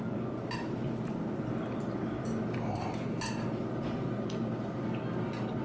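Scattered light clinks of dishes and metal chopsticks at a dining counter, about seven in all, the loudest near the end, over a steady low background hum.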